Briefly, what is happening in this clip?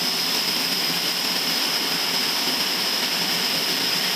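Sawmill band saw cutting lengthwise through a large log: a steady mechanical noise with a high-pitched whine.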